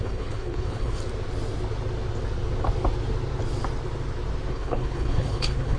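Steady low rumble of shop background, with a few faint light clicks and taps of metal as a motorcycle front brake caliper and its pads are handled in a vise.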